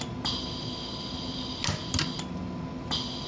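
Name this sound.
micro welder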